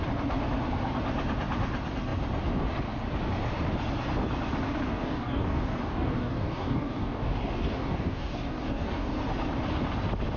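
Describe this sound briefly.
Double-stack container freight cars rolling steadily past, their steel wheels running on the rails in a continuous, even rumble.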